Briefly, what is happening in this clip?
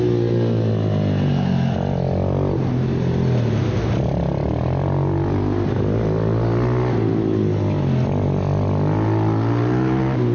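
MRF 120 RC pit bike engine, heard on board, revving up and dropping back over and over as the throttle is opened and closed through the laps.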